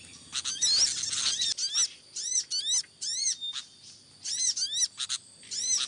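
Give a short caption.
A dense, noisy chorus of many small songbirds chirping and calling at once, used as a bird-lure call for small birds.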